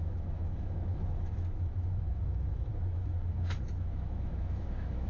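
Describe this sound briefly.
Steady low road-and-engine rumble of a motorhome on the move, heard from inside the vehicle.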